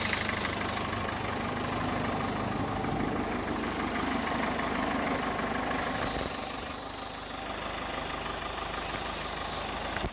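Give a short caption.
Someca 715 farm tractor's diesel engine idling steadily.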